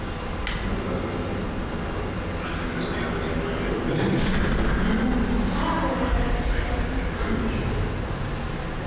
budapest, trafo, gallery
inside the small art gallery of the cultural venue rafo. sound impression from a media exhibition about danger in the cities
international city scapes - social ambiences, art spaces and topographic field recordings